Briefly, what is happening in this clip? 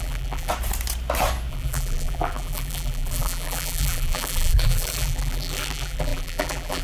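Hockey trading cards being leafed through and slid by hand: soft scattered flicks and rustles.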